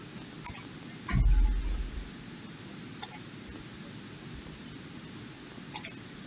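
Computer mouse buttons clicking, in quick pairs, three times. A louder dull thump comes about one and a half seconds in, and near the end a short low tone sounds and fades away.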